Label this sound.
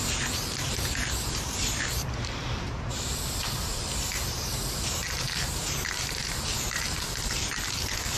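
spray paint can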